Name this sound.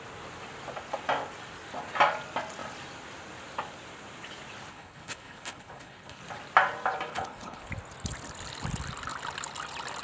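water tap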